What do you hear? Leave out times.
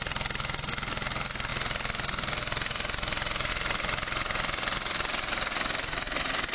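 A two-wheel walk-behind hand tractor's engine running steadily as it works through a rice field.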